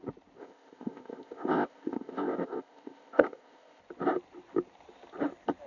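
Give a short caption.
Bicycle riding through tall grass: the grass swishes and brushes against the bike, with frequent knocks and rattles over rough ground.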